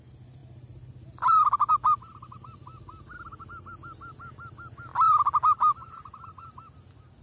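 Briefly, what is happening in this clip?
Caged zebra dove (merbok) cooing very close to the microphone.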